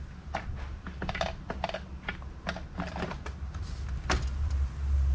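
Hard-cased e-bike battery pack clicking and knocking against its frame mount as it is fitted onto the down tube: a run of sharp, irregular clicks, the loudest a little past four seconds in.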